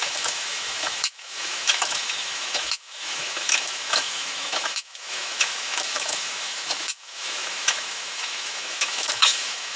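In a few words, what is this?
air rifle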